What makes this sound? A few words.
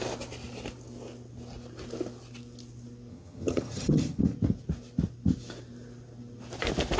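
dirt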